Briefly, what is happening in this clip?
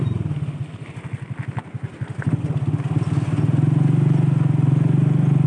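Small motorcycle engine running as it rides along.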